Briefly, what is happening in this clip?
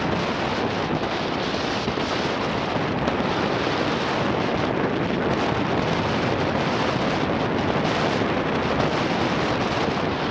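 Wind rushing over the microphone of a helmet- or bike-mounted 360° camera, riding a dirt track at about 35 on the speed readout; a steady, even rush with no engine note standing out.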